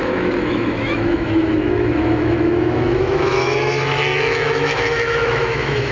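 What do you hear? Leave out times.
A pack of short-track stock car engines racing around an oval, their pitch rising and falling as they lift through the turn and accelerate out.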